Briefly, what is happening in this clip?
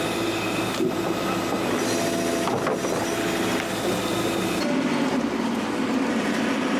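Hydraulic excavator working: engine and hydraulics running steadily, with metallic squeals, clanks and knocks as the machine moves and handles stone and soil.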